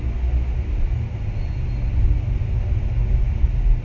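Steady low rumble with an even hiss above it: continuous background noise with no distinct events.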